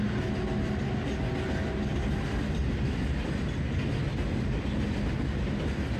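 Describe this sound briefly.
Double-stack container wagons of a freight train rolling past, with a steady rumble and clatter of wheels on the rails.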